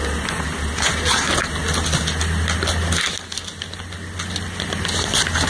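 Pages of a glossy paper catalogue being handled and turned: soft paper rustles and light crackles, a few at a time.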